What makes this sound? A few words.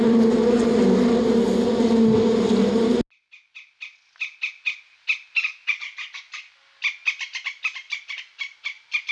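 squirrel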